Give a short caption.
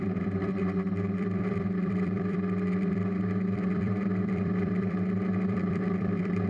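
DJI F450 quadcopter's brushless motors and propellers in flight, a steady droning hum holding a nearly constant pitch, picked up by a camera mounted on the frame.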